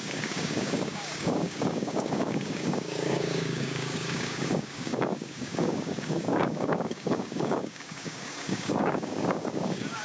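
Wind buffeting the microphone of a camera on a mountain bike riding down a dirt road, rising and falling in gusts.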